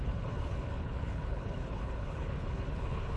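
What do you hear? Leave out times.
Inside the cab of a Volvo semi-truck cruising on the highway: the engine's steady drone mixed with tyre and road noise, with a constant hum and no change in speed or load.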